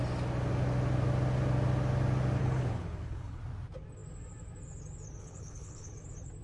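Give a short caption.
Off-road recovery vehicle engines running steadily under load during a winch pull.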